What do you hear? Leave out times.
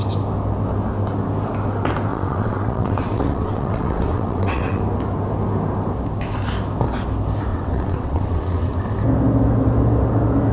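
A metal marking tool scratching along the edge of a leather strip in short, light strokes, over a steady low hum.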